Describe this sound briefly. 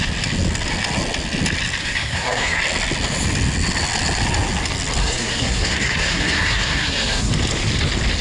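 Mountain bike descending a dirt downhill trail, heard from a ride-along camera: a steady rush of wind on the microphone over the rumble and rattle of the tyres and bike on the rough ground.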